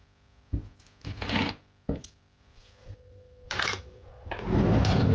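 Hands handling small objects on a workbench: a couple of light knocks and short rustles, then a longer, louder rustle about four and a half seconds in, over a faint steady hum that starts about two and a half seconds in.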